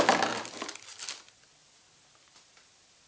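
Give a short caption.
Thin clear plastic packaging bags crinkling and rustling in repeated bursts as they are handled and pulled off a figure.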